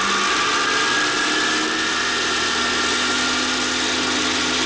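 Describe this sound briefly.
Van de Graaff generator running.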